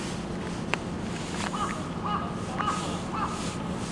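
A bird calling about four times in a row, short hooked calls spaced about half a second apart, with a single small knock before them.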